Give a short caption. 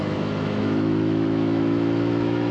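Zontes G1's single-cylinder four-stroke engine pulling at road speed.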